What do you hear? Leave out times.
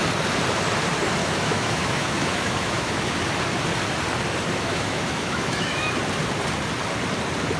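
Rocky mountain stream rushing over and around boulders in white-water rapids: a steady, even rush of water.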